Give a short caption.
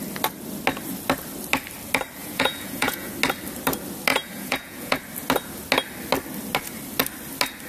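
Hatchet chopping down a red oak bow stave to hew it to shape.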